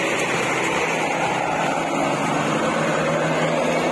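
Coach bus's diesel engine running close by, a steady drone whose pitch rises slightly near the end.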